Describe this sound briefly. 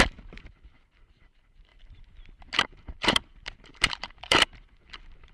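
Irregular sharp knocks and crackles from a camera strapped to a hunting dog's harness, jostled against fur, harness and snow as the dog moves, over a low rustling.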